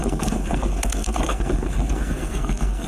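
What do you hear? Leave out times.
Wind buffeting the microphone over the rumble of a bicycle riding on rough ground, with a few sharp knocks and rattles.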